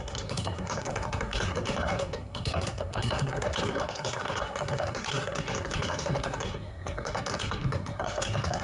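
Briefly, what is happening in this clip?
Steady fast typing on a Yui660c CB v2 keyboard with stock 45g Topre switches and stock PBT keycaps.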